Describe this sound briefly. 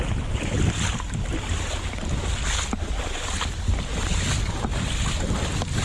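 Rubber boots (Hunter wellingtons) splashing through shallow running water, a splash with each step, over heavy rain and wind buffeting the microphone.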